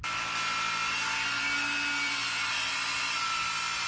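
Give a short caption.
A few light scrapes and knocks.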